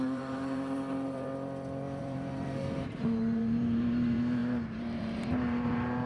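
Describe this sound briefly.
BMW E36 3 Series rally car's engine running hard at high revs on a gravel stage.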